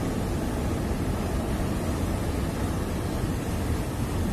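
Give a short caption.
Big surf breaking and washing up a sandy beach: a steady roar of water noise.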